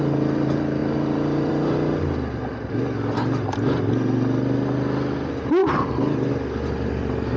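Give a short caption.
Yamaha Ténéré 700's parallel-twin engine running at steady low revs on a rough dirt track, its pitch easing down and up a little.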